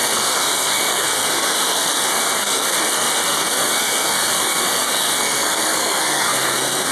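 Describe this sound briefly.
Turbine jet engine of a jet-powered hearse running steadily with the afterburner not yet lit: a loud, even rushing roar with no change in pitch.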